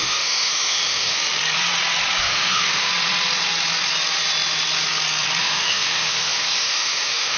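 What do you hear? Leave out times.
Handheld electric angle grinder running with its disc pressed against the inside of a metal mower deck, a steady whine over grinding noise.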